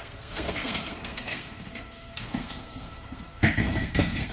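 Metal clanking and knocks as a welded steel window frame is lifted and shifted on a metal work table, with a louder knock about three and a half seconds in.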